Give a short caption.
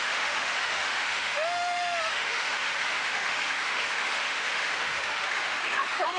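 Studio audience applauding steadily.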